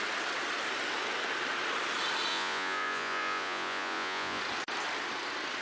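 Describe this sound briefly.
Dense street traffic of motorbikes and cars running through a busy intersection, a steady din.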